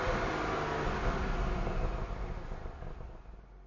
Sound effects > Vehicles
2019 Porsche Cayenne Slowly Revving
Recorded from the exhaust from the car, mixed with the recording from the engine.
automobile, car, Cayenne, engine, motor, porche, porsche, rev, revving, vehicle